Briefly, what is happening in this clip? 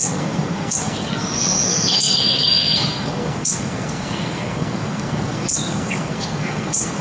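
Birdsong.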